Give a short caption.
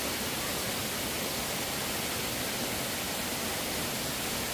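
Forest waterfall rushing steadily as water pours over a rock face.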